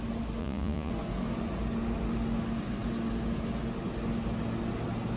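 New York City subway train: a steady low rumble with a constant hum.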